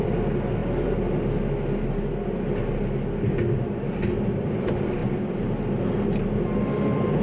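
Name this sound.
telehandler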